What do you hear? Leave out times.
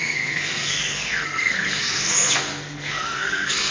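High-pitched whine of an electric radio-controlled touring car's motor and drivetrain, rising and falling over and over as the throttle is opened and closed.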